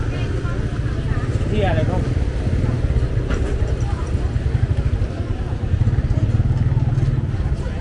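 Busy market crowd ambience: scattered voices of nearby shoppers and vendors over a steady low rumble.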